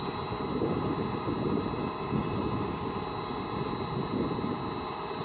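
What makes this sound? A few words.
chain harrow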